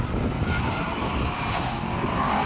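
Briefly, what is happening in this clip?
Drift cars, one a Holden Commodore with an LS6 V8, revving hard while sliding, with tyres skidding.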